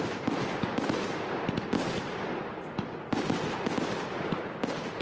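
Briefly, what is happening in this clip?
Fireworks display.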